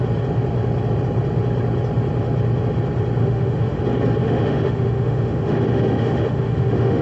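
Straight-piped Freightliner Coronado semi-truck's diesel engine idling steadily: a low rumble with a faint steady whine above it.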